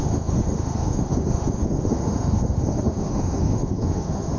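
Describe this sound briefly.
Honda Win 100 motorcycle ridden on light throttle, the engine running steadily under a constant rush of wind and road noise. A faint, steady high chirring of night insects runs underneath.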